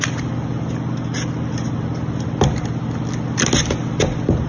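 Thin laser-cut plywood pieces clicking and tapping as they are slotted together and handled, a handful of sharp knocks with a small cluster late on, over a steady low background hum.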